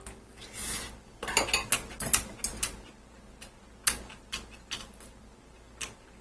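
Metal chopsticks clicking and scraping against a rice bowl and a stainless-steel pan while someone eats. The sharp taps come irregularly, busiest between about one and three seconds in.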